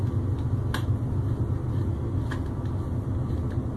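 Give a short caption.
Steady low rumble throughout.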